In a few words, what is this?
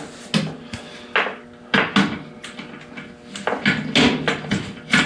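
impact wrench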